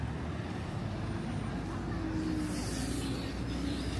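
Steady road traffic noise from passing vehicles, with a faint engine tone and a brief hiss about two and a half seconds in.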